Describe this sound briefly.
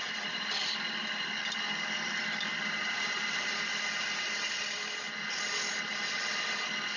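A turning tool cutting into a spinning wooden vase form on a wood lathe: a continuous rasping scrape of steel on wood, with many small clicks and a steady whine from the running lathe underneath.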